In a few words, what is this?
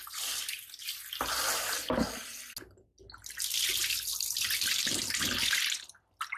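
water tap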